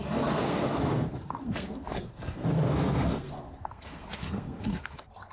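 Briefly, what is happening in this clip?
An open canoe's hull being dragged up a grassy, leaf-strewn bank: two rough scraping drags.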